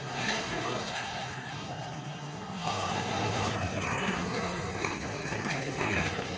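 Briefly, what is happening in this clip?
FAE forestry mulcher head on a JCB compact track loader grinding through a pile of brush.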